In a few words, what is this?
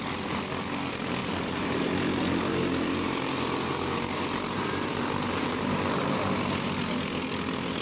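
race car engine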